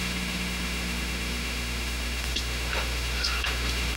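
A fork tapping and scraping on a china plate while chasing a pea, a few faint short clicks in the second half, over a steady hiss and low hum.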